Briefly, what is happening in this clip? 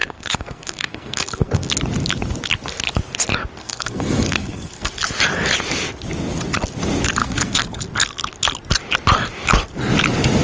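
Close-miked gum chewing and wet mouth sounds: a dense, irregular run of smacks and clicks, made right against the microphone.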